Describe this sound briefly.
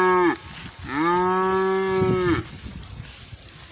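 Cattle mooing.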